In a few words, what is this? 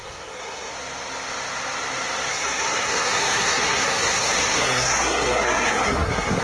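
vehicle engine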